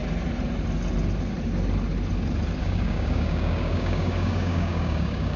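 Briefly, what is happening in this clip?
Diesel engines of a farm tractor and a JCB backhoe loader running steadily.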